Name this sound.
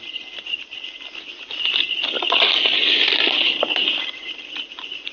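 rustling leaves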